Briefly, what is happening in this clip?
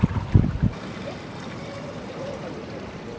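Pool water splashing and trickling at the pool's edge as a camera is dipped in it.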